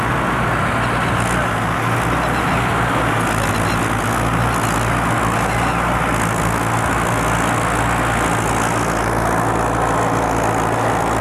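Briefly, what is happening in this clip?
Diesel engines of two Mahindra Arjun 555 tractors running together under heavy load, hitched in tandem to pull one two-bottom mouldboard plough for deep ploughing. A loud, steady engine drone.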